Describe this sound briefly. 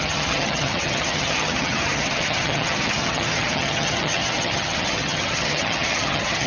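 Steady, loud machinery noise from an induction forging line running: the induction heater, the electric drive motor and the forging rolls together. A faint high-pitched whine cuts in and out on top.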